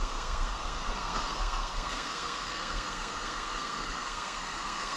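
Shallow ocean surf washing up over wet sand as a steady hiss of broken waves, with a low wind rumble on the microphone.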